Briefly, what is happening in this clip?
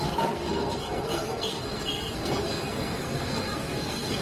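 Kolkata tram car rolling along street rails.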